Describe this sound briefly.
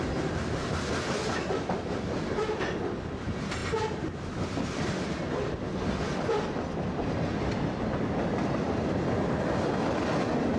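Cars of a passing BNSF manifest freight train (boxcars, covered hoppers and tank cars) rolling by close at hand: a steady, loud rumble and rattle, with the wheels clacking over the rail joints.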